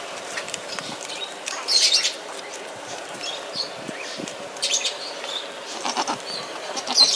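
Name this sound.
goat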